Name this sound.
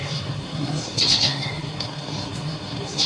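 bird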